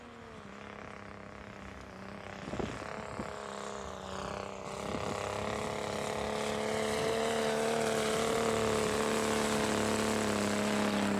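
A 4x4's diesel engine running hard under load in deep snow, held at a steady high pitch and getting louder, with a hiss over it. It cuts off abruptly shortly before the end.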